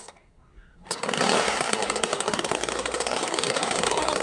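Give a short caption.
Homelite XL two-stroke chainsaw powerhead of a Cobra chainsaw winch starting up.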